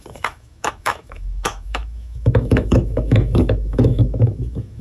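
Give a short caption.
Hard bars of Palmolive soap clicking and tapping against one another in the hands.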